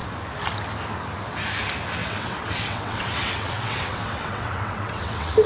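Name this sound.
bird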